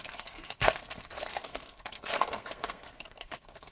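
Foil wrapper of a trading-card booster pack crinkling and tearing as hands pull it open, with one loud sharp crackle about a second in and another loud crinkle a little past halfway.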